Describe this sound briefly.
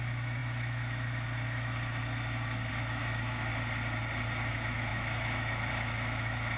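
Kawasaki Vulcan 900 motorcycle's V-twin engine running on the move, a loud steady drone at an unchanging pitch.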